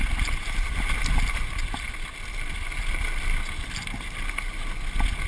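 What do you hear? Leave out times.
Mountain bike rolling fast down a dirt singletrack: wind rushing over the camera microphone and tyres running over the dirt. A few sharp knocks and rattles come from the bike over bumps.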